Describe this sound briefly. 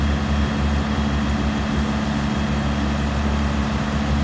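A vehicle engine idling steadily under a steady hiss of rain falling on floodwater.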